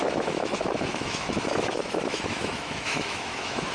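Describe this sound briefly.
A rake of BCNA covered goods wagons rolling past close by.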